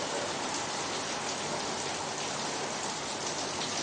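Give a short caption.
Fast-moving floodwater rushing, heard as a steady loud rush of water mixed with heavy rain.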